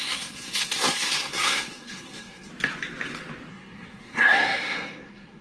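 Packaging crinkling and rustling as a Funko Soda can is opened and its contents handled: dense crinkling for about the first two seconds, then only scattered rustles, with one short, louder rasp about four and a half seconds in.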